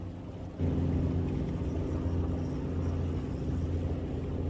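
A low, steady engine drone that starts suddenly about a second in and then holds an even pitch.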